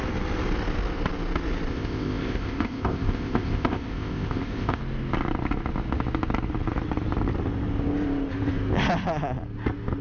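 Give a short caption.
Yamaha R1's crossplane inline-four engine accelerating.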